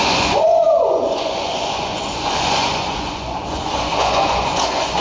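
Ice hockey play around the net: skate blades scraping and hissing on the ice, with a short held tone about half a second in and sharp clicks of a stick or puck near the end.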